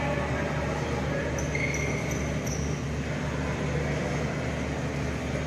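Gymnasium ambience during a free-throw stoppage: a steady low hum with a faint murmur of voices, and a few short high squeaks about one and a half seconds in.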